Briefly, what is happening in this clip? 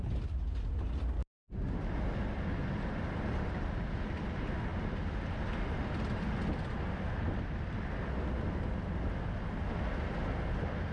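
Safari vehicle on the move: steady engine and road rumble.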